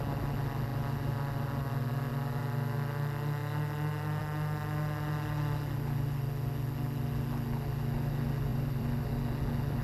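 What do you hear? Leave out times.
Tarot 680 Pro hexacopter's brushless motors and propellers humming in flight: a steady low hum with wavering overtones as the motor speeds shift.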